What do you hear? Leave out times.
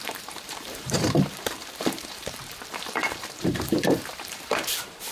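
Split firewood pieces knocking against each other and on wooden porch boards as they are picked up and gathered into an armload: about half a dozen separate wooden knocks over a faint steady hiss.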